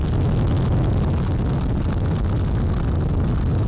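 Space Launch System rocket climbing at full thrust just after liftoff, its four RS-25 core-stage engines and two solid rocket boosters making a steady, deep rumble.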